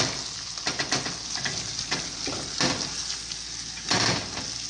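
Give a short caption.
Ground beef with bacon, onion and tomato sizzling as it cooks through in a stainless steel pot, stirred with a silicone spatula.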